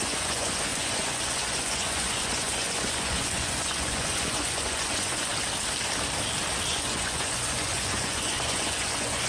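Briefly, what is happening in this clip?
Steady rain falling, an even wash of raindrops on surfaces that keeps up without let-up.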